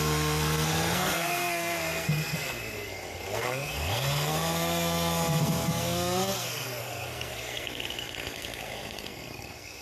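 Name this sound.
chainsaw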